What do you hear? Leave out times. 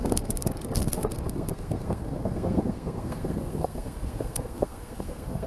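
Wind buffeting the camera's microphone on a moving bicycle: a steady low rumble with scattered sharp clicks.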